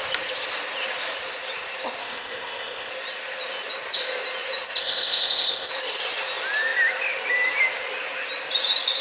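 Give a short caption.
Wild songbirds singing.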